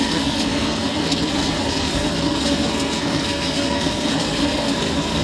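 Ring-die pellet mill running: steady, dense machine noise with a constant hum. It starts abruptly about a third of half a second in.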